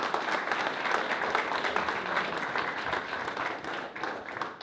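A small audience clapping and applauding, many hands at once, dying away near the end.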